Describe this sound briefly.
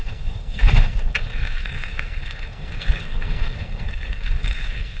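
Mountain bike riding fast down a gravel trail: wind buffeting the microphone, tyres hissing over gravel, and the bike clattering over bumps.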